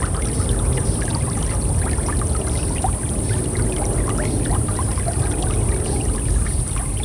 Okuka Rjecine, Martinovo Selo, Rjecina river Jet plane
River flow. summer time @ Martinovo selo, Grobnik region, Croatia. Jet plane approaching and passing by